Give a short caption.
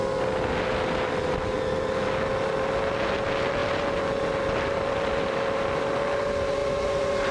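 Quadcopter's electric motors and propellers whining, heard from a camera on the aircraft itself.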